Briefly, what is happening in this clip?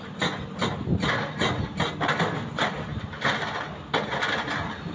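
Hydraulic rock breakers on two excavators, a Doosan DX300LCA and a Hyundai HX340SL, hammering hard rock in rapid repeated blows. The excavators' diesel engines run steadily underneath.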